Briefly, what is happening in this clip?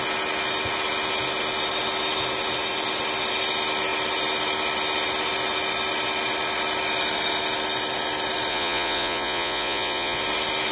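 Handheld hair dryer running steadily, blowing hot air over a vinyl skin on a phone to soften it so it seats down on the curved edges. A constant rush of air with a steady motor whine.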